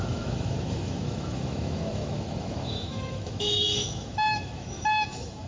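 Steady street-traffic rumble with vehicle horns. About halfway through one horn sounds briefly, then three quick short toots follow, a little over half a second apart.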